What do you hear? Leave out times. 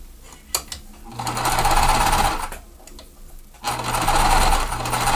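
Sewing machine stitching a seam joining two quilt triangles, in three runs.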